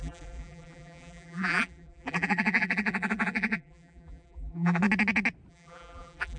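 Loud duck quacking: a single quack, then a fast run of quacks lasting about a second and a half, then a shorter run. A few sharp short clicks follow near the end.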